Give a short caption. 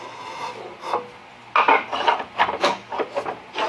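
Hand-tool strokes rasping and shaving a wooden baseball bat handle, in repeated rhythmic runs.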